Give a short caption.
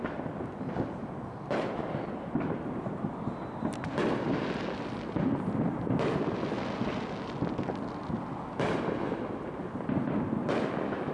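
Fireworks going off one after another.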